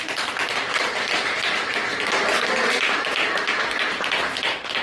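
Applause from a small group of people clapping their hands, a dense, irregular patter of claps.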